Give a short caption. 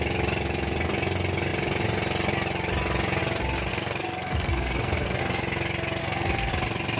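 Outrigger boat's engine running steadily while the boat is under way, a loud, even drone with the rush of wind and water over it.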